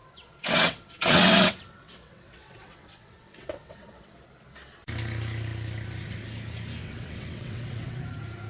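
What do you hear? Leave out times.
A run of loud, sharp knocks and scrapes, about a dozen.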